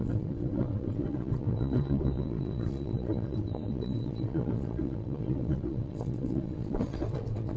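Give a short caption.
Long Island Rail Road commuter train running on the rails, heard from inside the car as a steady low rumble.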